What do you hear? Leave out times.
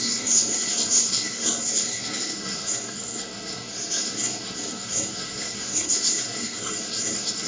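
A crowd of hummingbirds at nectar feeders: a continuous, dense chatter of short, high-pitched chips and squeaks over the buzz of many wings.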